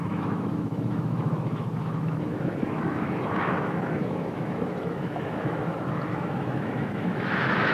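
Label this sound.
floatplane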